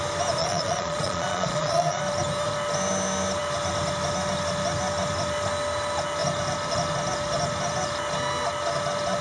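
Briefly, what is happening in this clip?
Desktop 3-axis CNC engraving machine running a job: a steady high whine from the spindle, with the stepper motors whining in short stretches that change pitch as the axes move. It runs continuously, much like a printer at work.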